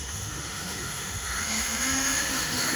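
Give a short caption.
Zip line trolley running along the cable.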